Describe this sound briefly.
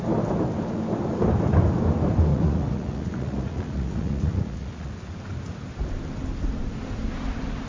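Thunder rolling over steady rain.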